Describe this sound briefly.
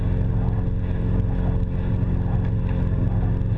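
Aluminium boat's engine running steadily under way: a constant engine hum with a heavy low rumble of wind and water against the hull.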